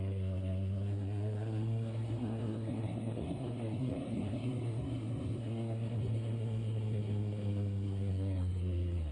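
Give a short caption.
Kawasaki Z800 inline-four engine running steadily at road speed, heard from on the bike.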